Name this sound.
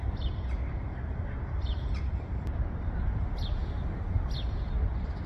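bird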